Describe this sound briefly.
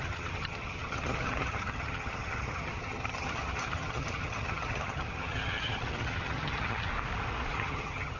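Mountain bike rolling down a dirt and gravel trail: steady wind rumble on the microphone over tyres crunching on loose stones, with scattered clicks and rattles from the bike.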